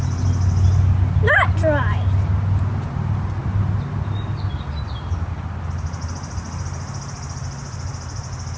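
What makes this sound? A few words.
outdoor ambience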